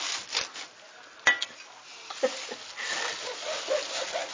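A hand hacksaw cuts through a hard plastic clothing security tag held in a vise, in repeated back-and-forth rasping strokes. The strokes pause briefly, with one sharp click about one and a half seconds in, and then resume.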